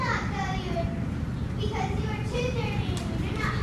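Children's voices talking, high-pitched and indistinct, over a steady low room rumble.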